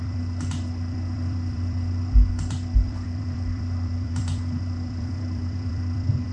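Three sparse computer mouse clicks as waypoints are shift-clicked one at a time, with two soft low thumps around the middle, over a steady low hum.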